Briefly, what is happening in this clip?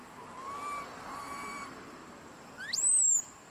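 Short, high-pitched animal calls.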